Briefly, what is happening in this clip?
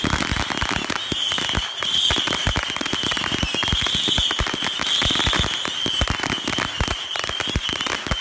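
Fireworks going off nonstop: a dense, irregular stream of pops and crackles as burning balls are shot back and forth, with a steady high-pitched whine running underneath.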